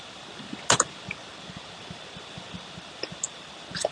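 A single computer mouse click about a second in, otherwise near silence.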